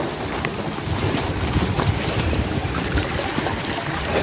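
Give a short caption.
Running water trickling and gurgling steadily, under a constant high-pitched drone.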